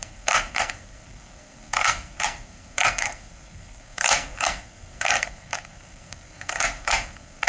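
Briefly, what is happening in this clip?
Plastic Rubik's Cube being turned by hand: quick runs of clicking turns, broken by short pauses, as its layers are rotated during a solve.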